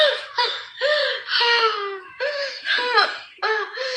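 A woman giggling with her mouth full while chewing a bite of sandwich: a string of short, high-pitched squeaky sounds, about two a second.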